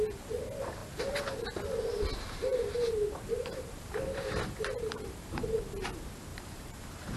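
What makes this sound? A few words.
pigeon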